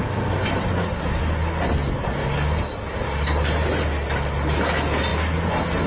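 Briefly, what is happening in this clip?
Caterpillar crawler bulldozer's diesel engine running under load.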